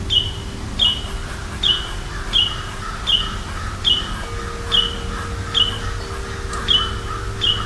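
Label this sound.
bird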